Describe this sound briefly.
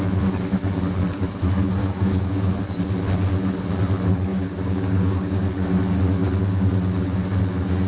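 Ultrasonic cleaning tank running with its water churning: a steady, unbroken hum made of several even low tones, under a constant high hiss from the agitated water.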